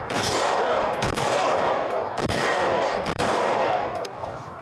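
Four shots from an AR-15-style 5.56/.223 rifle, fired about a second apart, each followed by a long rolling echo.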